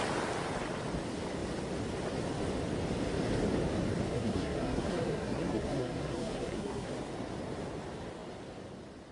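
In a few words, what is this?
bell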